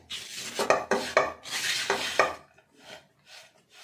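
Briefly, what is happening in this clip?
Silicone spatula scraping and stirring crumbly besan (gram flour) in ghee across a nonstick kadhai, in irregular strokes with short pauses: the besan being roasted on a low flame.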